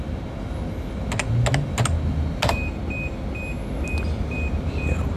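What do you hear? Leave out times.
Computer keyboard keys clicking as a password is typed, in two short runs of keystrokes.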